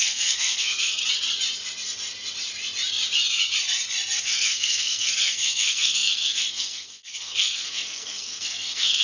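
Chef's knife blade stroked back and forth on a wet 400-grit Japanese water stone: a steady, gritty scraping made of quick repeated strokes, with a brief pause about seven seconds in. This is the second side of the edge being ground after a burr has been raised on the first.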